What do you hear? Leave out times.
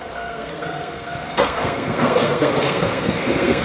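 Japanese level-crossing warning bell ringing in a steady, evenly repeated ding.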